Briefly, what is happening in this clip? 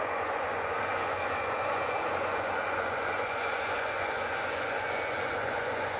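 Boeing 767-300ER's twin jet engines at takeoff power during the takeoff roll: a loud, steady roar with a high fan whine.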